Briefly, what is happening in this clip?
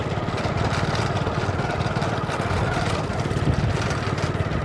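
An engine running steadily, with irregular thumps and rubbing from the phone being handled and jostled.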